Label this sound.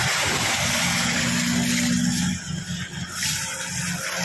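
excavator engine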